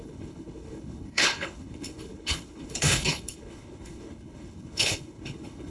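Irregular sharp clicks and taps of a tape measure and hands against metal drawer runners and their plastic Tip-On hardware. The loudest comes about two and a half seconds in.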